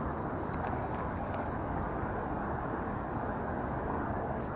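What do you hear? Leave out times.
Steady rushing wind noise on the action camera's microphone, with a few faint high ticks scattered through it.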